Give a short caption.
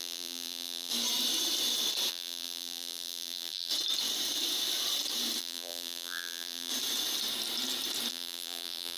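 Patties shallow-frying in oil in a pan.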